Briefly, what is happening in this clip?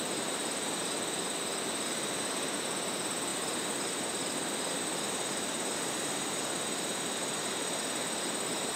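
A chorus of crickets and other insects singing. Steady high trills run alongside a row of evenly repeated chirps, over a soft even hiss.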